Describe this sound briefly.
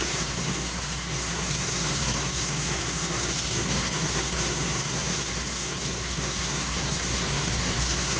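Steady rain falling on wet pavement, an even hiss, with a steady low engine hum of idling underneath.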